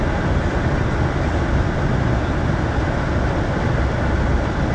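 Steady low travel noise inside a bus cruising along a motorway.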